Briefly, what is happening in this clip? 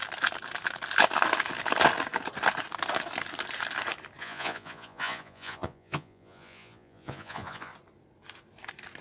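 Foil trading-card pack wrappers being torn open and crinkled by hand, the crackling coming in stretches separated by short pauses.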